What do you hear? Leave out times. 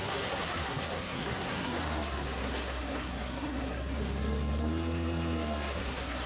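A Jeep's engine revving as it drives through a deep, ice-covered water crossing, with water splashing.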